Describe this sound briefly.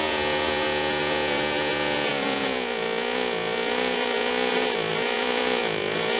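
SEMTO ST-NF2 model two-cylinder four-stroke engine running just after starting.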